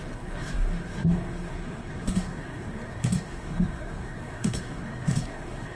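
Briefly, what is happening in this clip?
Computer mouse and keyboard clicks.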